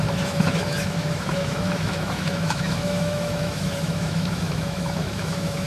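Komatsu hydraulic excavator's diesel engine running steadily as the machine digs into a pile of brick and stone rubble, with a thin steady whine above the engine note and a few faint clicks of debris.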